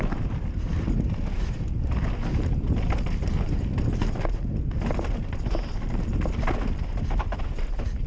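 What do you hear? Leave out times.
Enduro mountain bike running fast downhill over dirt and rocky trail: continuous rattling and irregular knocks of the frame, chain and suspension over bumps, with tyre noise on the dirt. Heavy wind buffeting on the onboard camera's microphone.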